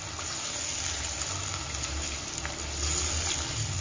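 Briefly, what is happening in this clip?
Chicken pieces sizzling in hot oil and freshly added yogurt in a nonstick pot, stirred with a spatula. The sizzle is steady.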